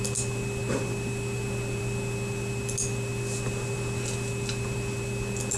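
Steady electrical hum with a few faint, sharp clicks, three of them clearest, spread a few seconds apart.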